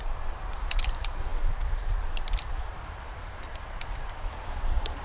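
Handling noise on the microphone: a low, uneven rumble with a dozen or so light, sharp clicks scattered through it.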